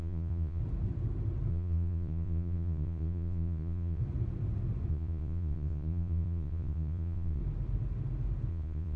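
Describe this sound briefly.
A car driving along, with a steady low rumble of road and engine noise.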